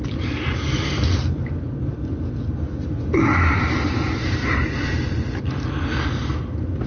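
A man breathing hard with exertion: three long, hissing exhalations. The loudest comes about three seconds in and starts with a short grunt.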